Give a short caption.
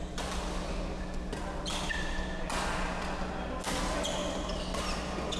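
Badminton rally.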